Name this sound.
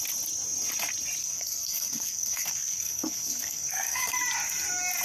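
rooster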